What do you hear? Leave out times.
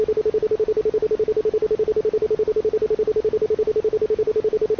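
Isochronic tone: a steady 432 Hz pure tone pulsed on and off in rapid, even beats, with no other sound.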